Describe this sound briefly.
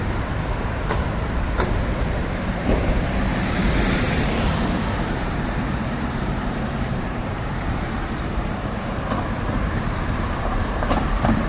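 City street traffic: cars and buses running along the road, a steady rumble.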